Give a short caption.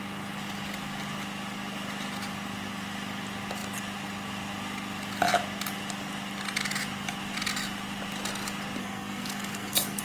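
Small knife peeling an unripe mango: scattered short scrapes and clicks of the blade on the skin, over a steady low hum.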